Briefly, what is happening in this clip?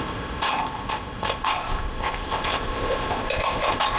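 Stainless steel camp cookware handled on a metal camp table: a run of light metallic clinks and knocks, scattered and irregular, as a steel pot is set on a stainless folding firebox and a hand coffee grinder is put down.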